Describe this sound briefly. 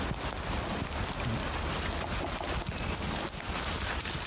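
Steady rain falling, with scattered drops pattering close to the microphone.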